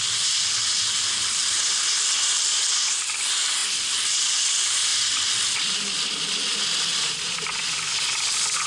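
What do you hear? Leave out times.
Steady rush of wind over an action camera's microphone, with a snowboard sliding on groomed snow, at speed.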